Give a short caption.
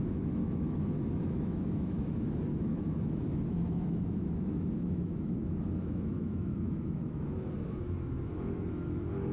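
Bugatti Chiron Sport's quad-turbo W16 engine heard from inside the cabin at speed.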